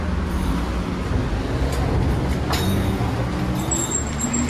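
Street traffic: a large vehicle's engine running with a low steady hum. A single sharp click comes about halfway through, and a thin high whine enters near the end.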